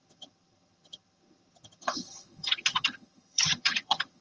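Computer keyboard being typed on: a quick run of light key clicks starting about two seconds in, in a few short clusters, with the loudest keystrokes a little before the end.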